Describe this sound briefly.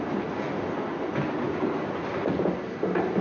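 Duckpin bowling alley din: a steady rumble of balls rolling down the wooden lanes, broken by scattered short clatters of pins and machinery.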